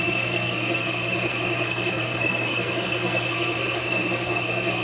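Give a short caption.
Metal lathe running with a steady motor hum while a boring bar cuts inside the spinning part.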